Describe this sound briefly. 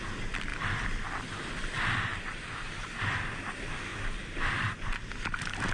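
Seawater sloshing and splashing right at a water-level microphone as a surfboard is paddled through shallow whitewater, over the steady noise of breaking surf.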